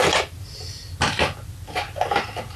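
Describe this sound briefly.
Cardboard box and plastic packaging being handled and pulled open by hand.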